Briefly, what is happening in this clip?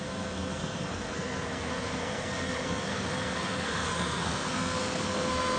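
CNC router surfacing an MDF spoilboard with an insert-knife spoilboard surfacing cutter.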